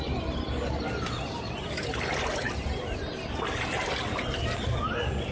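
Water trickling and lapping among the rocks of a narrow crevice.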